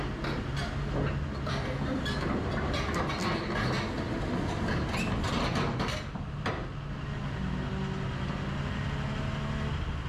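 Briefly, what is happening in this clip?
Heavy diesel machinery engine running steadily, with repeated metallic knocks and clatter over it.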